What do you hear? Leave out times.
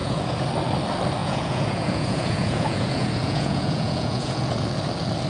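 Steady rushing roar of a hose-fed gas torch flame played against a motorcycle fuel tank, burning off thick paint and body filler.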